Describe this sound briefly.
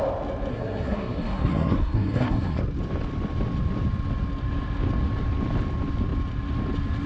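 Wind rushing over a GoPro 7's microphone on a bicycle coasting fast downhill: a steady low rumble, with a thin steady whine held above it.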